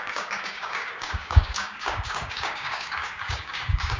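Audience applauding: a steady patter of many hands clapping, with a few low thumps.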